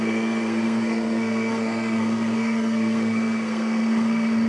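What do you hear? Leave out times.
Kirby Sentria G10D upright vacuum cleaner running on carpet as it is pushed back and forth: a steady motor hum with a thin high whine.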